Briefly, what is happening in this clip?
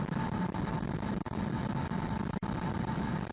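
Steady road and tyre noise of a 2020 Hyundai Ioniq Electric cruising at expressway speed, heard from inside the cabin. A steady whine sits over the low rumble.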